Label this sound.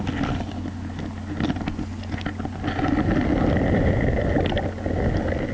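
sea urchin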